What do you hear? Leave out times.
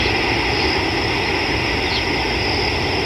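Steady outdoor insect chorus, a constant high-pitched chirring, over a low steady background rumble.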